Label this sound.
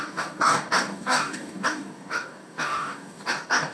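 squeaky toy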